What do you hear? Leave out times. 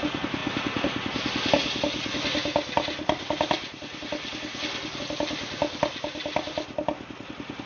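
Engine-driven table circular saw running steadily with a fast pulsing beat while its blade rips a bayur (wadang) log lengthwise into rafters, the cutting hiss and rattle of the wood riding over the engine.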